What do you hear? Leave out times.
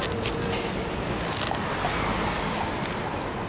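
A long knife cutting through a watermelon, with a few short, sharp crunching clicks as the blade goes through the rind, over steady road traffic.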